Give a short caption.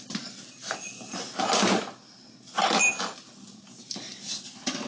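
A broom sweeping a broken ceramic mug and its snapped-off handle across the floor into a plastic dustpan: light bristle scrapes and clicks.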